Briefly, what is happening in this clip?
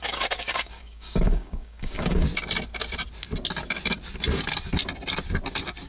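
Metal parts of a Sheen flame gun being handled and fitted together: scattered clinks, taps and scrapes of the brass fuel tank.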